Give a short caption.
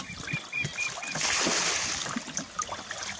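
A muddy pool being bailed by hand with a plastic bucket.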